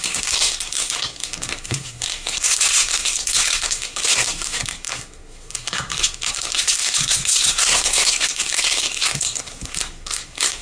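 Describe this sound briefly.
2020 Panini Mosaic football hobby box and its foil-wrapped card packs being handled and torn open: crinkling and tearing wrappers with scattered sharp snaps.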